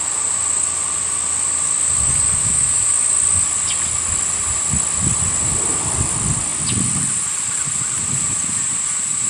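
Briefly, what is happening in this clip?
Evening insects chirring steadily in a steady high-pitched chorus.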